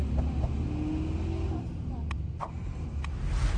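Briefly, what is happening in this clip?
Inside an intercity coach bus on the move: a steady low rumble of engine and road noise.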